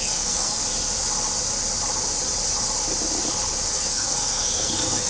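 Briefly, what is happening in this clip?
Steady high-pitched buzzing of forest insects.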